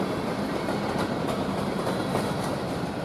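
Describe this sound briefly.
Slow freight train rolling past.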